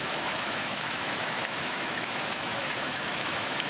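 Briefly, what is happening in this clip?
Wind-driven downpour of a severe thunderstorm, with winds of 80–100 mph, lashing against a window screen: a loud, steady hiss of rain with a few sharp ticks.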